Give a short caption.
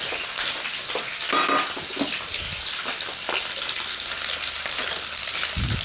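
Raw chicken leg quarters browning in hot melted smen (clarified butter) and oil in a pan: a steady sizzle with fine crackling.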